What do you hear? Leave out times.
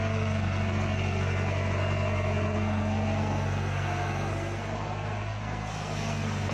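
Hydraulic excavator's diesel engine running steadily, with a steady higher whine over it, as the bucket lifts a coconut palm by its root ball and sets it down.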